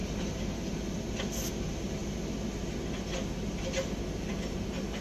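Excavator diesel engine running steadily, heard from inside the operator's cab as a continuous low hum, with a couple of faint clicks, one about one and a half seconds in and one near the end.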